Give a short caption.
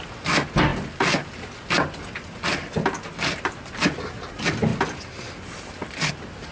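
Large kitchen knife chopping fresh green herbs on a wooden cutting board: quick, sharp chops in uneven runs, the blade knocking against the board.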